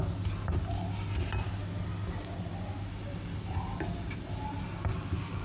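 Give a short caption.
Sambal chili paste sizzling in a nonstick frying pan while a wooden spatula stirs it, with frequent light scrapes and taps of the spatula against the pan.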